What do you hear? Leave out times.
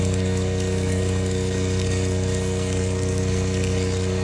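Arc welding on steel: the steady crackling hiss of the welding arc over the loud, even drone of an engine-driven welder's engine held at welding speed.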